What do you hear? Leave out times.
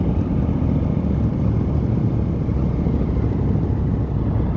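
Triumph Daytona 675's three-cylinder engine running as the motorcycle rides along in a group of bikes, its pitch rising and falling with the throttle.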